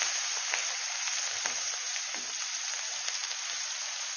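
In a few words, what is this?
frying onions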